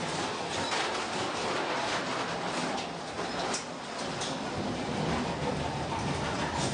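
Ghost train ride car rattling along its track, with a steady rumble and irregular sharp knocks and clatters.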